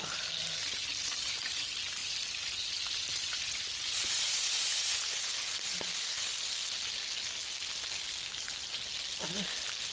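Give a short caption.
Bacon sizzling on a hot griddle over a campfire.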